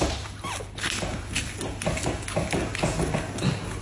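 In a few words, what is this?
wax mask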